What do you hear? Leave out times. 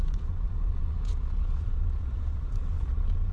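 Semi-truck diesel engine idling steadily, a low, unchanging rumble.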